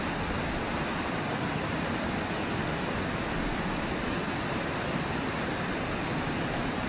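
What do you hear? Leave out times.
Steady rush of river water running over shallow riffles, an even noise with no breaks.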